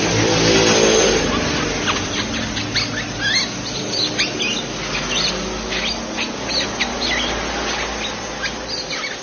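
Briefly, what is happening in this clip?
Streak-eared bulbul calling.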